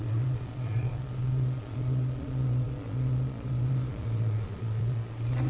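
A low steady hum that throbs evenly, swelling and fading about twice a second.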